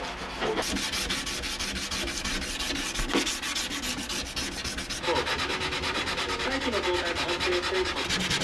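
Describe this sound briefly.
Wood being sanded by hand.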